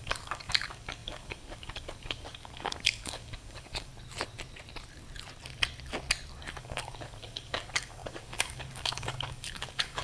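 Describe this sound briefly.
Close-miked eating: crunchy bites of fried snacks and steady chewing. Many small mouth clicks run throughout, with a few sharper clicks now and then.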